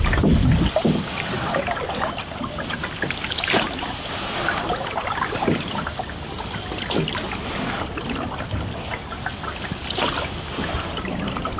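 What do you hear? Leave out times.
Canoe being paddled: paddle blades dipping and pulling through the water in irregular splashes, with water moving along the hull.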